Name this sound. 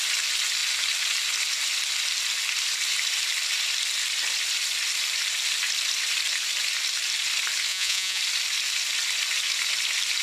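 frying fish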